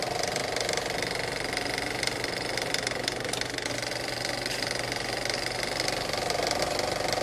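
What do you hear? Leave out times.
An engine running steadily at idle, with a fast, fine ticking through it.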